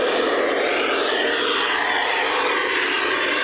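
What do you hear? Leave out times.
G scale model steam locomotive and train running along garden railway track: a steady whirring rolling noise of motor and wheels on rails.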